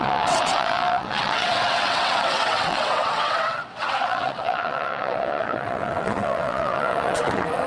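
Car tyres squealing through a long sideways drift: one sustained, wavering squeal over a rushing noise, breaking off briefly about three and a half seconds in.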